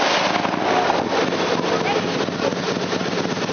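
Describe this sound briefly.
Blank gunfire from a battle re-enactment: scattered shots and crackle.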